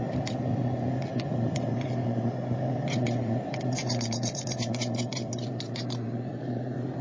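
A spoon scraping Maggi noodles out of a cooking pot onto foil plates, a quick run of clicks and scrapes about halfway through, over a steady low hum.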